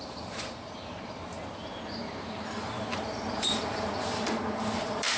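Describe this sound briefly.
Movement sounds of a martial arts form performed on a wooden deck: a few sharp snaps and knocks from strikes and steps.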